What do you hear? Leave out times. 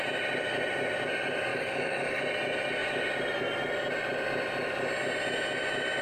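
Scale RC Hitachi Zaxis 330 hydraulic excavator's hydraulic pump whining steadily, its pitch dipping and recovering a few times as the boom and bucket are worked under load.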